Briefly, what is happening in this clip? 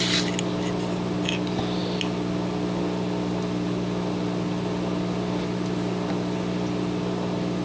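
Steady low electrical hum.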